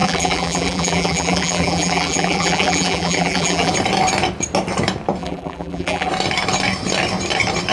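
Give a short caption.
Steel spoon stirring and scraping around a steel pan of thick, boiling sugar syrup.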